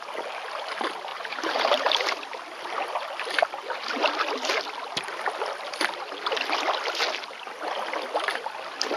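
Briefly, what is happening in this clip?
Kayak paddle strokes.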